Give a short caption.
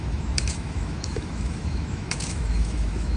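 Rustling of a cherry tomato plant's leaves and stems handled by hand.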